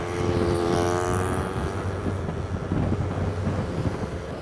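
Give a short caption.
Street traffic heard from a moving motorbike: motorbike and scooter engines running, with wind buffeting the microphone.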